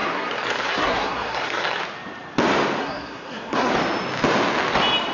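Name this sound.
fireworks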